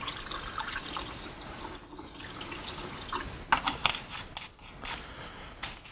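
Liquid fixer poured from a plastic bottle into the light-trap funnel of a Paterson film developing tank, trickling until about two seconds in. A few light clicks and knocks follow as the bottle is lifted away and set down.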